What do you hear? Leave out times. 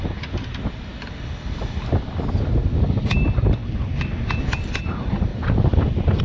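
Wind buffeting a GoPro microphone over a steady low rumble, with scattered clicks and clinks of hand tools on the metal hardware of porcelain insulator strings. Brief muffled voices come through a few times.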